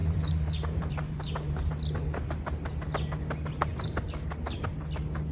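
Birds chirping: a busy run of short sharp notes mixed with repeated high calls that fall in pitch, over a low steady hum.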